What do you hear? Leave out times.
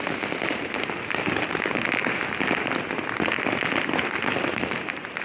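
Fireworks and firecrackers going off all around in a dense, continuous barrage of pops, bangs and crackling.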